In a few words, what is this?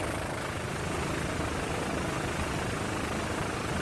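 helicopter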